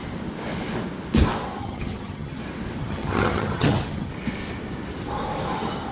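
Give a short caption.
Bare feet landing on foam martial-arts mats during standing long jumps.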